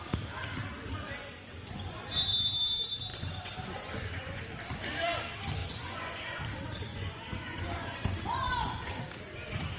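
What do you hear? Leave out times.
Basketball game in an echoing gym: voices of players and onlookers, ball bounces and shoe noise on the hardwood.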